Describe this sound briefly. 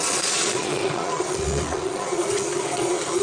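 A metal spoon scraping and clinking in a glass jar as harissa is scooped out, over a steady low hum.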